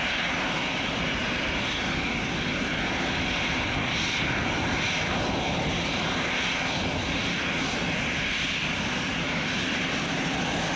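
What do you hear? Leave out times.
Airbus A319's twin jet engines running at taxi power as the airliner taxis: a steady jet noise with a high rushing hiss.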